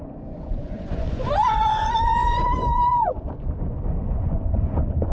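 A person's high-pitched scream, held for about two seconds and dropping off at its end, over a steady rushing rumble.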